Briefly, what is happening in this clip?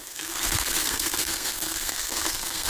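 Mountain bike riding over the forest floor: tyres crackling through dry leaves, twigs and low brush.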